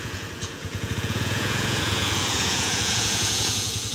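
Motorcycle engine running steadily at low revs, close by, with a hiss that swells through the middle.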